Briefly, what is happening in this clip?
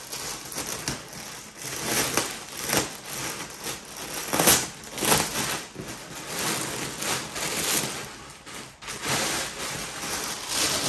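Clear plastic bag crinkling and rustling unevenly as hands pull it open and off a folded coat.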